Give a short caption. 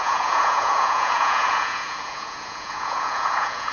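Small sea waves washing in over a pebble shore and around rocks.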